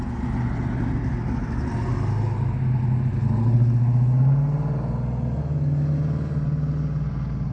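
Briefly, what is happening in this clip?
Car engine revving repeatedly in short rising pulls as cars accelerate out of a lot.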